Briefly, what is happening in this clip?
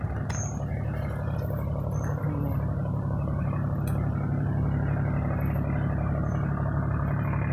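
An engine running steadily at an even speed, growing gradually louder.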